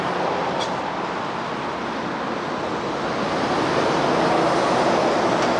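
Steady noise of heavy traffic on a busy multi-lane highway, growing louder about two-thirds of the way through as large vehicles pass close by.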